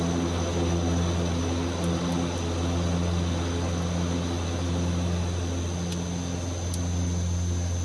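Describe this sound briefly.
Antonov An-26 twin turboprop engines running with a steady propeller drone.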